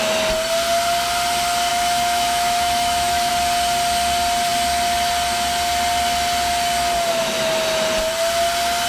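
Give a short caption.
A Wap GTW12 wet-dry vacuum cleaner runs as an upholstery extractor, its motor giving a steady whine with a rush of suction that dips briefly in pitch several times.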